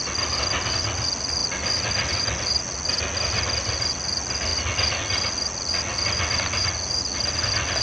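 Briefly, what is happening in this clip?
Hopper train's wheels hammering over the railroad diamonds in a steady, even rhythm, over a low rumble.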